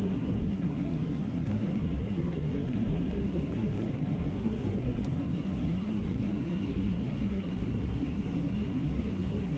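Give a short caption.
Steady low drone inside the cabin of an Airbus A320-232 in flight, the noise of its IAE V2500 engines and the air rushing over the fuselage, with a few faint clicks in the cabin.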